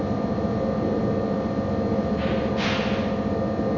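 Steady room hum made of several even tones, with two short scratchy hisses about two and a half and three seconds in, as a marker is drawn across a whiteboard.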